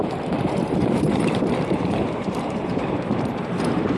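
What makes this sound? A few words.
inline skates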